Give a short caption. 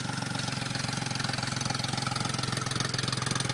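Triumph Rocket III's 2.3-litre inline three-cylinder engine idling steadily through its chrome exhausts.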